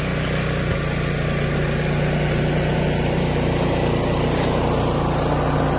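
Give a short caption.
Walk-behind snowblower engine running steadily while the machine clears and throws snow.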